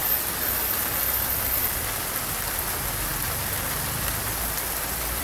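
Heavy rain pouring steadily, an even hiss of water falling on the street and roofs.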